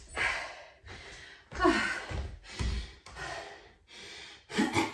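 A woman breathing hard and gasping, out of breath straight after a hard cardio interval: a run of heavy breaths and sighs, a few of them voiced and falling in pitch.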